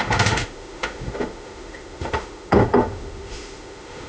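Paper bag of dried chamomile rustling as it is handled on a countertop, then a few light clicks and two sharp knocks, about a quarter second apart and some three seconds in, of things put down on the counter.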